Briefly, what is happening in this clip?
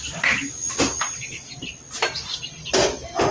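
Scattered metal clinks and knocks as the parts of a stripped four-cylinder engine block are handled, with a mallet tapped on the crankshaft, over short animal calls in the background.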